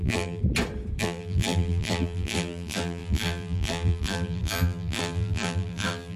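A run of sharp, evenly spaced ticks, a little over two a second, over a low rumble. The ticks stop about five and a half seconds in.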